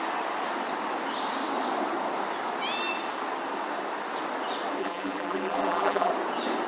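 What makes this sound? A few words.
birds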